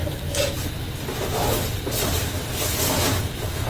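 Hands rummaging in a fabric bag of tower-climbing gear: faint rustling with a few light clicks.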